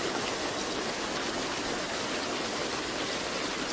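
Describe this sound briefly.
Steady rain, a dense even hiss of falling rain that runs unbroken.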